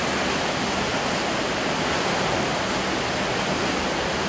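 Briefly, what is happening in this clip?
Several swimmers racing front crawl in an indoor pool.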